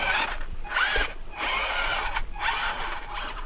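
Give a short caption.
Small electric motors and gearboxes of a toy radio-controlled tank-track chassis whining as it drives, the pitch rising and falling with the throttle, with squeaks and creaks from the tracks. The sound breaks off briefly again and again.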